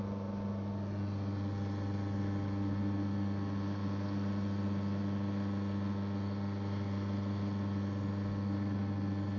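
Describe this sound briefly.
Electric mochi-making machine's motor running with a steady hum as its paddle turns and kneads steamed glutinous rice into mochi.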